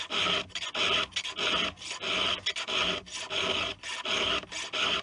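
Hand file rasping across the cutter teeth of a chainsaw chain, steady back-and-forth strokes about two a second: the chain being sharpened by hand.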